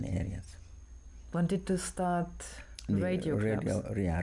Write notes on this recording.
We are meeting the veteran broadcaster, 85-year-old Mavis Moyo in her home. The windows to the garden are all open. The fresh breeze is playing with the curtains, and the palm-trees outside… somewhere in the kitchen a tap is dripping… Mavis takes us through her story as a rural woman entering broadcasting profession. Her passion for the development of rural women made her the driving force of the Development Through Radio project in the 1980s; and this is what she describes for us here… Mavis Moyo, veteran broadcaster with ZBC Radio 4, founding member of Federation of African Media Women Zimbabwe (FAMWZ).